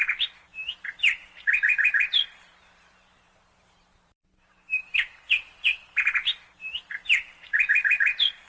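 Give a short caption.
Small birds chirping, played as a loop.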